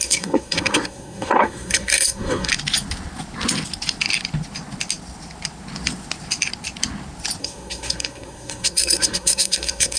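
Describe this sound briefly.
Small steel parts (washers, nuts, a threaded stud and a rod) clinking and scraping as they are handled and set down on a wooden workbench: scattered light clicks with a few sharper clinks.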